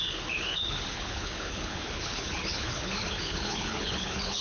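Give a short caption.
Outdoor ambience: birds chirping in short, scattered calls, a few louder bursts among them, over the low wavering drone of a flying insect buzzing. The slug's feeding itself is not heard.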